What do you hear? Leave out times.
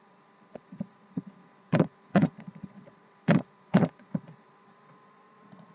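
Computer keyboard keystrokes and mouse clicks. A few faint clicks come first.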